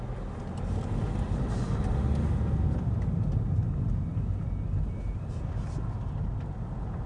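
Car engine and tyre noise heard from inside the cabin. It is steady at first, grows louder for a few seconds from about half a second in as the car pulls away and turns, then eases off as it slows.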